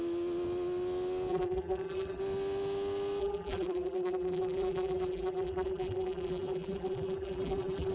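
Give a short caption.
Honda CBR1000RR inline-four motorcycle engine of a Formula 1000 open-wheel race car, heard on board at high revs at full throttle.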